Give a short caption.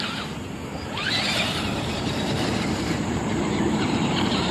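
HPI Crawler King RC crawler's electric motor and drivetrain whining in repeated bursts as it is throttled through mud, with the pitch wavering between bursts.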